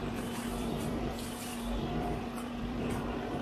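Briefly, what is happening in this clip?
Hydraulic brush-cutter head on a Huddig 960C6 backhoe loader's boom running steadily through roadside grass and brush. Its spinning head and the machine's diesel engine make a steady hum, with repeated bursts of hiss as it cuts vegetation.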